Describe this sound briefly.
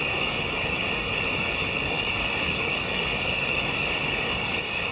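Mountain stream and waterfall rushing through a steep rock gorge: a steady, loud roar.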